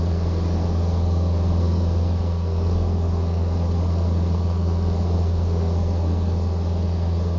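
Steady low drone of a small aircraft's engine and propeller, heard inside the cabin in cruise flight.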